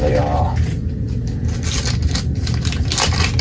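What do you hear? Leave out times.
Crinkling and tearing of packaging, with scattered small rustles and clicks throughout.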